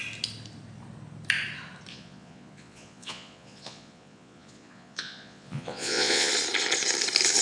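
Boiled crawfish being peeled by hand, with small wet cracks and squishes of shell. About five and a half seconds in, a loud wet slurp lasting about two seconds as a crawfish head is sucked.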